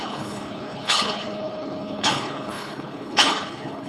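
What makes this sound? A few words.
barbell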